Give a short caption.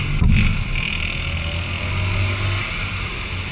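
An action camera being handled.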